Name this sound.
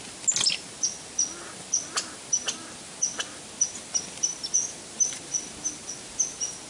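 chickadee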